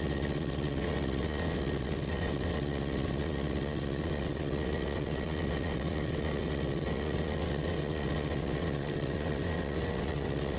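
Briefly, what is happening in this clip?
Sumo brush cutter's small two-stroke engine running steadily with the choke on, warming up.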